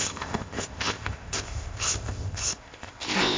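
Ratchet wrench clicking in short runs of strokes, tightening the bolts of a telescoping ladder's mounting brackets.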